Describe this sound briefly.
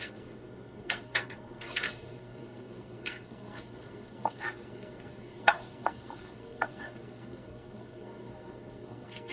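A spatula scraping and tapping against a nonstick frying pan as pancakes are flipped and lifted out: scattered clicks and scrapes.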